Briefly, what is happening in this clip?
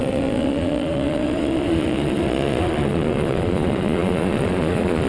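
Sport bike engine under way on a race track.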